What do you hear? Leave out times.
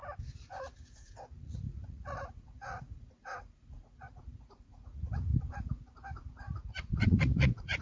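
Chukar partridge calling.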